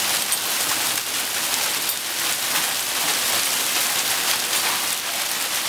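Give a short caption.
Hailstorm: hail and rain coming down hard on a wooden deck and railing, a dense, steady clatter of countless small impacts.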